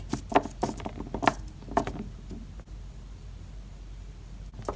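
Light plastic taps and clicks of a Littlest Pet Shop toy figure being moved by hand across a tabletop: a quick run of about six in the first two seconds, then two more near the end.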